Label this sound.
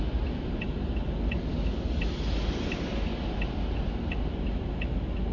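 flasher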